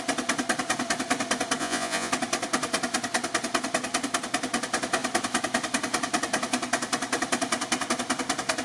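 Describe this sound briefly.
6 hp Advance steam traction engine working under load on a belt-driven dynamometer. Its exhaust chuffs up the stack in fast, even beats that hold steady throughout.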